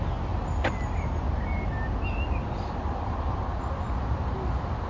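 Outdoor garden ambience: a steady low rumble on the microphone, a sharp click about a second in, and a few faint short bird chirps.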